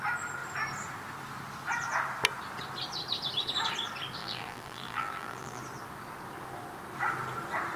Hackney Marsh, London, Greater London, UK - Sunrise recording of wildlife
Stereo recording at sunrise